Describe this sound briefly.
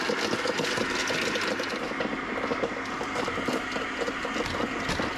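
Electric garden shredder running steadily, with its blades milling fish into berley, crackling and rattling as the pieces are chopped.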